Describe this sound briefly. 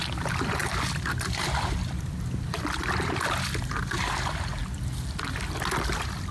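Muddy water splashing and sloshing as a plastic bucket is dipped into a shallow puddle and emptied, bailing it out, in irregular splashes. A steady low rumble runs underneath.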